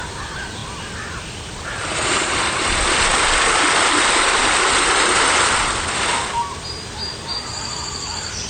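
Splashing fountain water that swells up and fades away over about four seconds, with faint bird chirps around it.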